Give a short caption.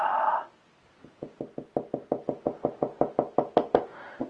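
A long breathy exhale.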